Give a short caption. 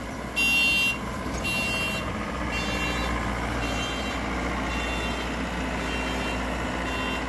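GAM combine harvester's engine running.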